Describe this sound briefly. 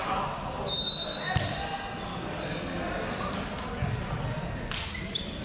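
Live indoor basketball game in a large, echoing gym: a basketball bouncing on the hardwood court in many sharp knocks, sneakers squeaking, and players calling out.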